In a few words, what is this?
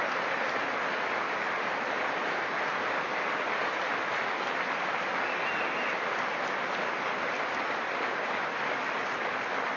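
crowd applause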